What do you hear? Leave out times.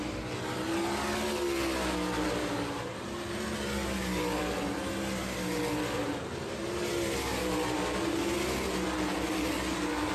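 A pack of dirt-track race cars running laps.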